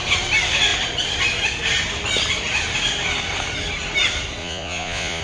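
Many birds calling in the tree canopy: a dense chorus of short, high chirps and shrill calls overlapping.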